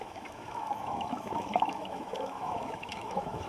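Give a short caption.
Underwater sound picked up through a camera's waterproof housing: muffled crackling, gurgling and bubbling of moving water.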